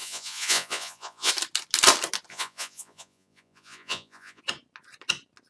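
A trading card pack's wrapper crinkling and tearing as it is ripped open. After about three seconds the cards are fanned and flicked through, making scattered short snaps.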